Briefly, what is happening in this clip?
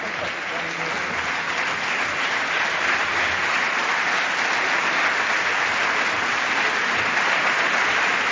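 A large audience applauding in an auditorium.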